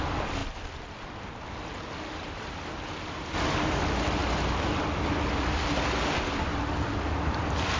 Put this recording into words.
Recorded the noise of the sea, waves and motorway at a remote beach under the motorway on the North Shore.